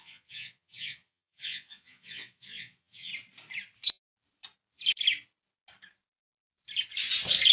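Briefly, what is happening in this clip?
Origami paper being folded and creased by hand: a run of short, dry rustling strokes as fingers press and slide along the folds.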